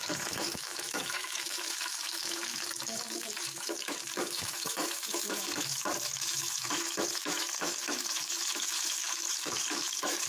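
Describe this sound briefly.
Cashews and raisins sizzling in hot ghee in a pan, a steady hiss, while a steel spoon stirs them with many short clicks and scrapes against the pan.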